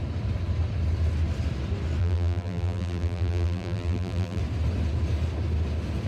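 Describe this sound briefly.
Freight cars of a long manifest train rolling past on an upgrade: a steady low rumble of steel wheels on rail.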